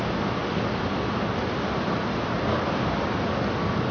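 Steady city traffic noise: a constant low rumble under an even hiss, with no distinct events.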